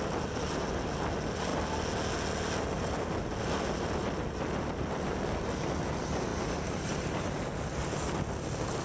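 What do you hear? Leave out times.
Wind rushing over the microphone, with engine hum and road noise from a motorbike riding steadily through city traffic.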